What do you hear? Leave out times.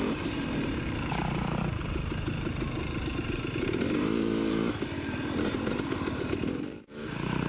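KTM 250 dirt bike engine revving up and down over and over as the bike is ridden along a rough trail, its pitch rising and falling with each throttle change.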